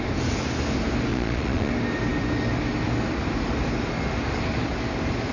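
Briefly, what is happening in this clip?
Steady low engine rumble of airport traffic.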